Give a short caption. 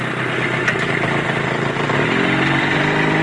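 Mercury 25 hp outboard motor running under way, with water rushing behind the boat.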